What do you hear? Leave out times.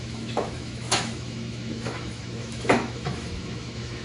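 Scattered light clicks and knocks of hands handling a small glass aquarium's plastic fittings and lid, over a steady low hum.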